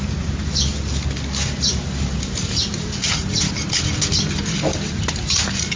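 Small hand trowel digging and scraping into dry, clumpy soil, with short clicks and scrapes from about three seconds in, while a small bird chirps about once a second over a steady low rumble.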